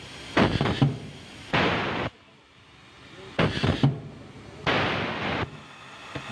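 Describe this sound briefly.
Pneumatic cable insulation cutting machine cycling: about ten sharp bursts as its air cylinders clamp and cut, each with a short hiss of compressed air, several in quick pairs, over a steady hiss.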